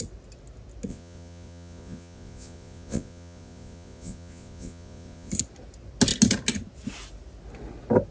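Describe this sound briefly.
Lock picks and a tension wrench working an Abus TS5000 lock cylinder: small scattered metallic clicks and scrapes.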